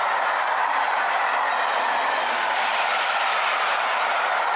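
A rake of passenger coaches running past at speed: a steady, loud rush of steel wheels on the rails with a steady ringing note in it. The last coach goes by near the end.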